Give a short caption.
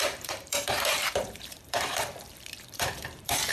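A metal utensil stirring and tossing spaghetti through tomato sauce in a stainless steel sauté pan.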